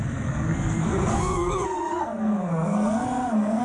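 5-inch FPV quadcopter's T-Motor F60 Pro IV brushless motors and Ethix P3 propellers, first held near idle with mostly a low rush of air while the quad is inverted, then punched about a second in into a rising whine that keeps wavering up and down in pitch with the throttle.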